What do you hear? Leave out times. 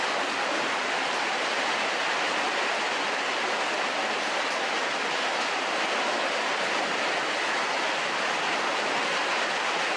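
A steady, even rushing hiss that holds at the same level throughout, with no rhythm or breaks.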